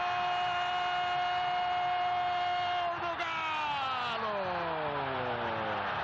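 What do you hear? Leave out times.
A TV football commentator's goal cry.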